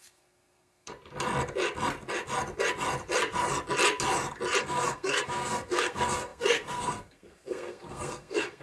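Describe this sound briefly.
Hand file rasping back and forth in the eye of a steel ball peen hammer head held in a vise, filing down the mushroomed top of the eye so the handle will fit.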